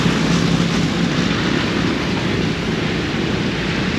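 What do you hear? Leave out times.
Steady wind rushing over the microphone, an even outdoor noise with no distinct clicks.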